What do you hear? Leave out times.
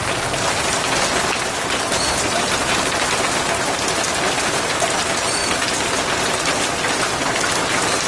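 Steady rain falling, with many scattered taps of single drops landing close by.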